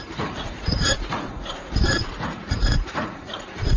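Automatic disposable face mask machine running, with a rhythmic mechanical clack about once a second as its stations cycle, each stroke a dull knock with a metallic clink.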